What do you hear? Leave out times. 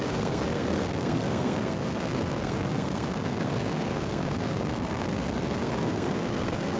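Helicopter in flight, its engine and rotor making a steady, loud noise.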